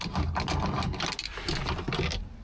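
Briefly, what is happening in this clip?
Irregular metallic clicks, clunks and rattles of hand tools and lock parts as the old door lock of a Talbot Express van is worked loose and taken out.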